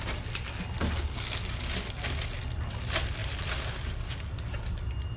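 Black plastic poly mailer bag crinkling and rustling as it is handled and pulled open, in an irregular run of crackles that is busiest for the first four seconds or so and then thins to a few lighter rustles.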